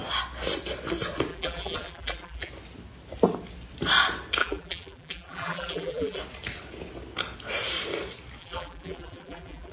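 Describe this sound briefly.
Close-miked eating sounds: a braised pork knuckle torn apart by plastic-gloved hands, with wet chewing and lip-smacking. It comes as an irregular run of sticky clicks and wet crackles, with a few sharper snaps.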